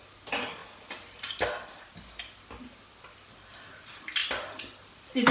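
Mostly quiet, with a few faint, short drips and clicks into a toilet bowl, scattered about half a second to a second apart, as someone leans over it after being sick.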